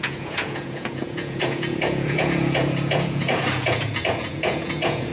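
Small metal clicks at an even pace, about three a second, from a brass euro-profile lock cylinder being turned and worked in the hands. A low steady hum comes in about one and a half seconds in.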